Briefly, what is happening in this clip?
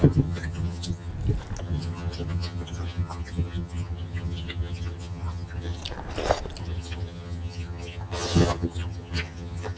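Two people eating rice and rajma (kidney bean curry) with their hands: close, wet chewing and mouth sounds, with irregular sharp bites scattered throughout.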